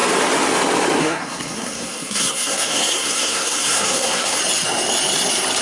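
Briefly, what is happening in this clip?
Hot-air balloon's propane burner firing.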